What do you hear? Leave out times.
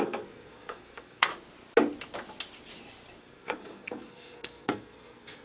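Wooden knocks, clicks and short sliding scrapes as the keyframe of a Viennese Streicher fortepiano (c1870) is handled and pushed into its case.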